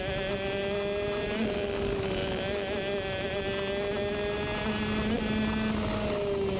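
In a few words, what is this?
kart engine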